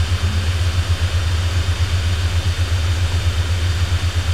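A steady low hum with no other sound standing out.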